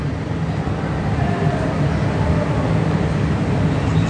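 A steady low background rumble, with a faint higher tone drifting through the middle.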